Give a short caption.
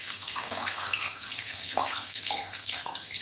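Water running from a bath tap into a partly filled bathtub: a steady high hiss of pouring water, with small irregular splashes.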